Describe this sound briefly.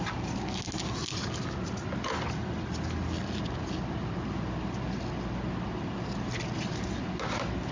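Steel letter stamps clicking and clinking against one another and the steel bench top, a handful of sharp separate clicks, with steel wool scrubbing on a stamp between them.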